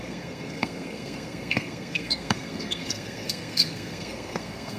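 Basketball shoes squeaking on the court in short scattered chirps, among light footfalls and knocks from play.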